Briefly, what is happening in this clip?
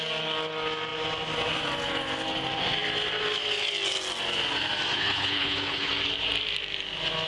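Several classic racing cars' engines running hard at high revs as the cars race past.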